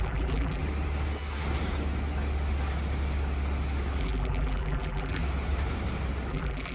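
Open-sided tour truck driving along a road: a steady low engine rumble under loud wind and road noise, cutting in suddenly just after the start.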